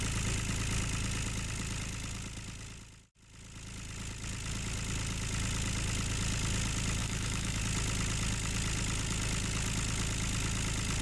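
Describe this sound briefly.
Tractor engine running steadily at idle with a low, regular chugging.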